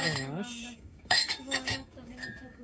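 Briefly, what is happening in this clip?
Ceramic mugs clinking against one another as one is lifted out of a box of mugs.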